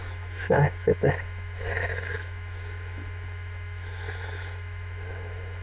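Steady low mains hum on the recording, with a click at the start and a few short chuckles from a man about half a second in.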